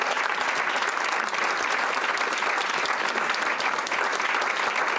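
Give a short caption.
Audience applauding.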